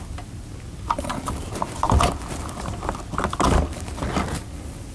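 Scattered light clicks and knocks of hard plastic parts and corrugated hose being handled and pried with a screwdriver. The clearest knocks come about two seconds in and about three and a half seconds in.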